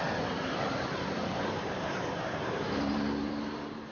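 Gas torch burner roaring steadily while heat-shrinking a fiberglass-reinforced wear cone sleeve onto a pipeline joint, dropping away at the very end.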